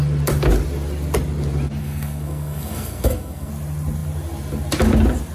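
A few sharp clicks and light knocks as the silicone-covered aluminium microwave toastie maker is unclipped and handled on a stainless steel sink drainer, then a louder cluster of knocks a little after four and a half seconds in as its lid is lifted off and set down. A steady low hum runs underneath.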